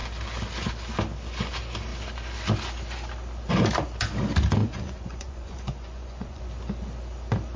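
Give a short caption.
Scattered clicks and knocks from handling a hand vacuum pump hooked to a VW D-Jetronic MAP sensor.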